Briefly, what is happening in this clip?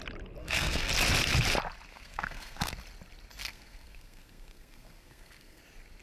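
Sea water sloshing and splashing around a waterproof action camera in the surf.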